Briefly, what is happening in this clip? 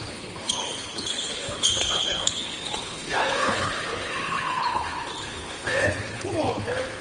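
Basketballs bouncing on a gym floor in a pickup game, sharp repeated thuds scattered irregularly, with players' voices and calls in the hall.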